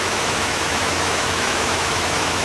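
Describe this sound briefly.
A loud, steady rushing hiss that starts and stops abruptly.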